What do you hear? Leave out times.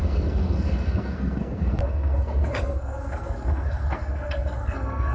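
Heavy military vehicles and engines running as they roll across a floating steel pontoon bridge, a loud steady rumble.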